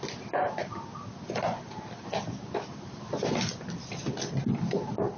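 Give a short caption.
Irregular knocks, thumps and scuffling of two Mekong bobtail kittens wrestling against a yarn-covered cube cat house and a tiled floor.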